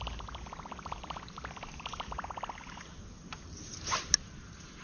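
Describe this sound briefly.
Insects chirring steadily in one high, even tone.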